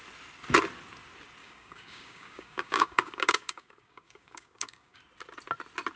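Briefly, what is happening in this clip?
A small hatchet knocking into short birch offcuts on a wooden chopping block, splitting them into kindling. The knocks come singly and at uneven gaps, with quiet spells between them.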